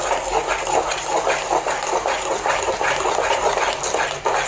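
Wooden spatula stirring thick amla paste into jaggery syrup in a pan: wet squelching and scraping strokes, several a second, irregular.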